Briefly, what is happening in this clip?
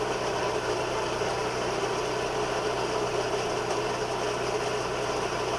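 Electric blower on a coal forge's fire pot running steadily: an even hum with a few steady tones over a rush of air, with no change in speed.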